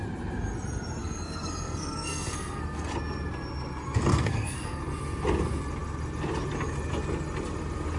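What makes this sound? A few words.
garbage truck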